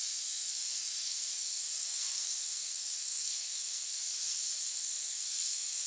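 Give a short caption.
Iwata HP-CS Eclipse gravity-feed airbrush spraying paint: a steady hiss of air.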